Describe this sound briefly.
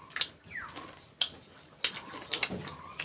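Close-up eating sounds: wet mouth clicks and lip smacks while chewing rice and curry, with fingers working the rice on a steel plate. A few faint falling chirps are heard in the background.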